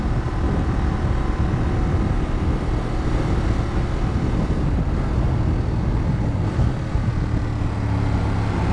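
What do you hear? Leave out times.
Ducati Monster 821's L-twin engine running under way on the road, with wind noise over the microphone.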